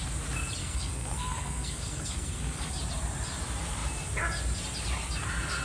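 Dry maize stalks and leaves rustling and crackling as they are pulled and handled, with a few bird calls, one falling call about four seconds in.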